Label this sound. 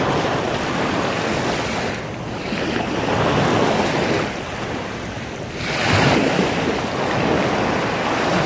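waves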